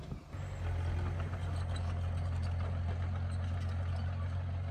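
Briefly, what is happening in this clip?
A Komatsu D20P bulldozer's diesel engine running loud and steady as it pushes a pile of dirt and rock.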